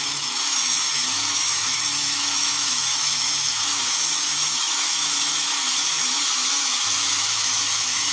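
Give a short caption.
Hand-held electric angle grinder with a sanding disc running steadily against the worn rocker arm faces of a Nissan TD27 diesel, grinding them smooth to restore correct valve clearance. A high-pitched grinding noise holds even throughout.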